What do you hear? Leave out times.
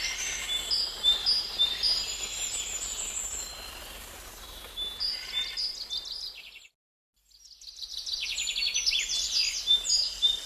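Small birds chirping and trilling in quick repeated notes, several calls overlapping and coming in waves.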